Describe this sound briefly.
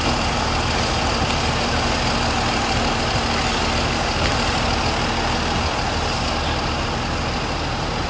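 Steady low mechanical hum of an idling engine.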